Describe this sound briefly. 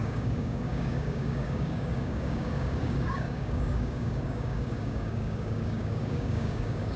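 Car engine and road noise from a moving car: a steady low hum whose pitch drifts slightly as the engine speed changes.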